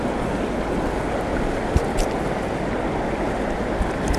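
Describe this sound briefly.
Steady rushing of flowing river water.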